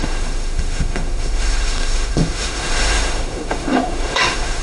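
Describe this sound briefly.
A few scattered sharp clicks and light taps of small tools and parts being handled on a workbench.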